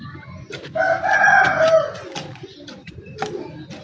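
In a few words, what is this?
rooster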